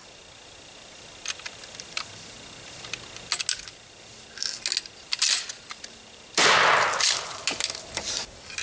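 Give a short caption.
Remington 870 12-gauge pump shotgun being loaded by hand: a run of separate sharp clicks and clacks as shells are pushed into the magazine and the gun is handled.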